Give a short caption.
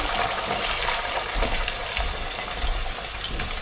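Beaten egg frying in hot oil in a pan for a Thai omelette: a steady sizzle.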